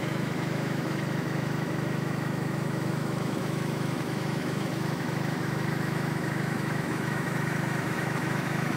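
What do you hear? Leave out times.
Motor-driven water pump running steadily, pumping water into the pond: an even, unchanging hum.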